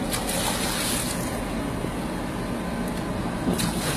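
Steady low rumble of the fishing boat's engine, with splashing from a hooked queenfish thrashing at the surface alongside the boat, about half a second in and again near the end.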